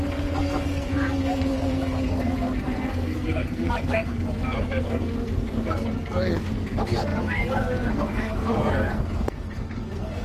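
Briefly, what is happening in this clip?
A wooden boat's engine running steadily.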